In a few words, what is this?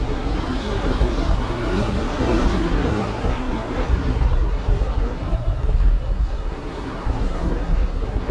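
surf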